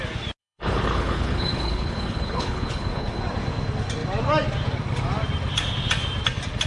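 Busy street noise: a steady low traffic rumble under scattered background voices and occasional sharp clicks. The sound cuts out completely for a moment just under half a second in.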